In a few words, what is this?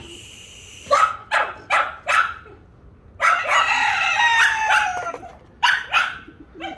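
rooster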